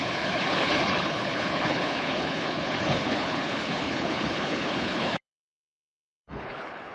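Sea surf washing and breaking against a rocky volcanic shoreline: a steady rush that cuts off suddenly about five seconds in. After a second of silence, quieter wind noise on the microphone begins.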